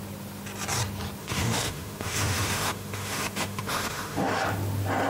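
A pencil sketching on paper: a string of short strokes at irregular intervals, faint.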